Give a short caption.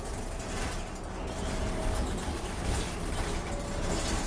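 Heuliez GX 337 city bus with a ZF automatic gearbox under way, heard from inside.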